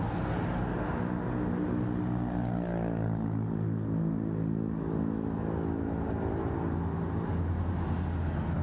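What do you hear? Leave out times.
Steady road traffic.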